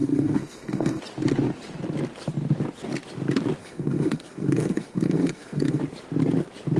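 Footsteps crunching through snow at a steady walking pace, about two steps a second.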